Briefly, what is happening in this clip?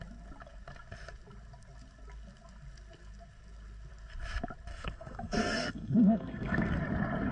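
Scuba diver breathing through an Atomic regulator underwater.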